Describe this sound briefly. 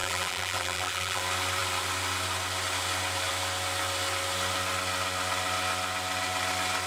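A 1x30 belt sander running steadily, a constant motor hum under the hiss of the abrasive belt, as a steel knife blade is pressed against the belt's edge over the platen to grind a random rock pattern into the blade.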